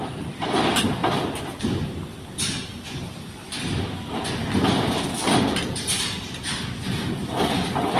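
Cars driving off a ferry's vehicle ramp: engines running and tyres rolling in uneven swells, with repeated thumps as wheels cross the ramp.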